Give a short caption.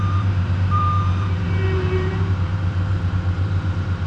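A construction loader's engine running steadily, with a few short beeps from its reversing alarm.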